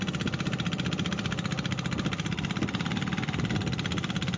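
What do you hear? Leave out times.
Small long-tail boat engine running steadily and loudly under way, driving the wooden boat across the water with a fast, even firing beat.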